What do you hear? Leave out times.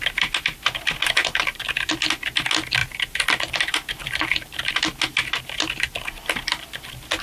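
Typing test on a 60% keyboard with Akko Penguin silent tactile switches, GMK Hennessey ABS Cherry-profile keycaps, an FR4 plate and a Tofu60 aluminium case.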